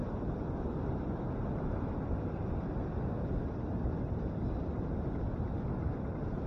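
Steady, rumbling wind noise buffeting the microphone of a handlebar-mounted camera.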